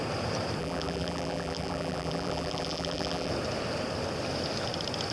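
Steady outdoor rumble and hiss, with two short bursts of rapid high ticking about two and a half and four and a half seconds in.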